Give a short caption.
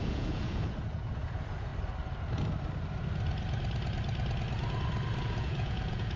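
Motorcycle engine running while riding, with strong wind rushing over the microphone.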